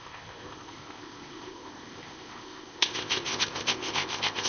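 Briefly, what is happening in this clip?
Green spinach cream sauce simmering in a pan with a low steady bubbling hiss.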